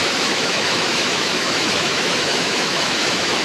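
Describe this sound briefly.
Steady, loud din of weaving looms running, an even noise with no separate beats standing out.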